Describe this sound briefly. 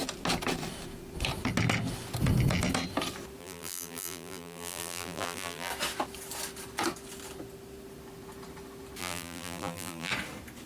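Clicks, knocks and scraping of steel tubing being positioned and clamped in a metal-cutting miter saw's vise.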